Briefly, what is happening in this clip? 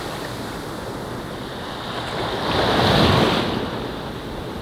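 Ocean surf: waves washing in and drawing back.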